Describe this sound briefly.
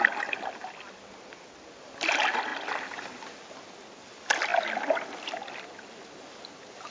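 Canoe paddle strokes in calm lake water.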